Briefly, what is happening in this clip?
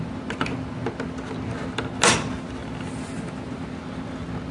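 A few light plastic taps.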